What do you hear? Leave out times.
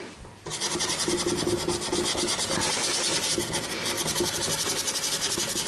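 Paintbrush bristles scrubbing oil paint onto canvas in quick back-and-forth dry-brush strokes: a steady rasping rub, broken by a few short pauses.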